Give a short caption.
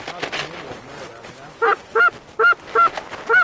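Goose honking.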